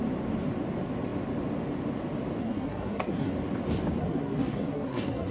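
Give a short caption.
Elevated New York City subway train heard from inside the car as it rolls along a station platform: a steady noise of wheels on the rails, with scattered sharp clicks and squeaks from the track.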